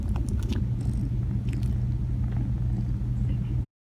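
Siamese cat purring close up, a quiet, steady low rumble, with faint small clicks of a kitten nursing; it cuts off suddenly just before the end.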